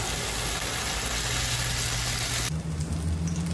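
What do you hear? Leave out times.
Egg-coated eggplant frying in hot oil in a nonstick pan, a steady sizzle. A couple of sharp clicks come from a metal spoon against the pan.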